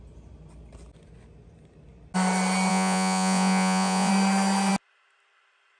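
Makita electric finishing sander running steadily on a white-primed wooden panel, starting abruptly about two and a half seconds in and cutting off suddenly some two and a half seconds later. Before it, faint scraping with light ticks as a brush works wet primer over the panel.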